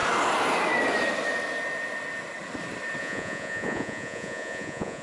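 Vehicle engines and road noise: a loud, steady rush that slowly fades, with a thin, steady high whine from about half a second in and a couple of faint knocks near the end.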